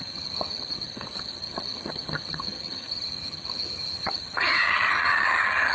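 Crickets trilling steadily at one high pitch, with a few faint clicks and taps. About four and a half seconds in, a loud breathy hiss lasts about a second and a half, then stops suddenly.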